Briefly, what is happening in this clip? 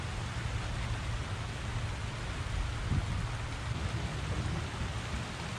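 Heavy rain pouring steadily onto floodwater and a thatched roof, with a low rumble underneath that swells a little now and then.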